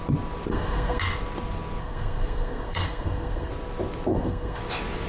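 Metal kitchen tongs clicking and knocking against an enamelled cast-iron casserole and a serving plate as roasted wood pigeons are lifted out: about five light, separate clicks over a quiet background.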